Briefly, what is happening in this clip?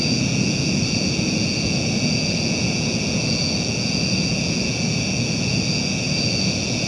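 Steady night chorus of insects: a shrill, unbroken drone in several high bands with a slight pulsing, over a low, steady rumble.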